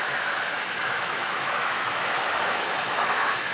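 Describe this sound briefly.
Shop vacuum running, its hose nozzle sucking up dirt and debris from a greasy belly pan.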